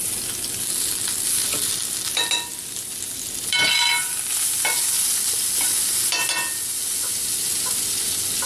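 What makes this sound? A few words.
frying pan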